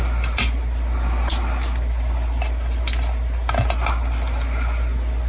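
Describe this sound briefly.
Scattered light clicks and taps of small plastic LOL dolls being picked up and set down on a metal tray.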